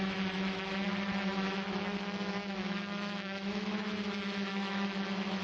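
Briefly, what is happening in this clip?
RC quadcopter's electric motors and propellers humming steadily at a high buzz.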